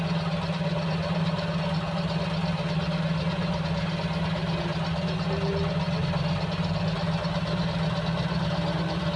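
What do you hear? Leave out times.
An engine idling steadily with a strong low hum that holds even throughout.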